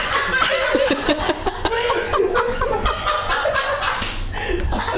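People laughing hard, several voices overlapping in fits of giggles and cackles.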